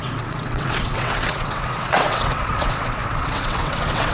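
Plastic bags crinkling as new hydraulic seals and O-rings are handled and unwrapped, with one sharp click about two seconds in.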